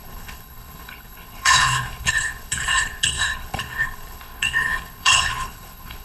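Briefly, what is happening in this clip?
Metal fork and knife clinking and scraping against a ceramic plate: a couple of soft clicks.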